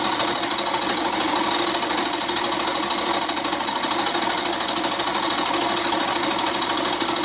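Budget milling machine running, its cutter taking a cut across a solid cast-iron steam cylinder block to shape a radius, a steady mechanical run with a fast regular pulse.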